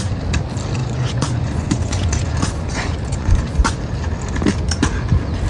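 A child's three-wheeled kick scooter rolling on a concrete sidewalk: a low steady rumble from the small plastic wheels, with irregular light taps and clicks about two a second.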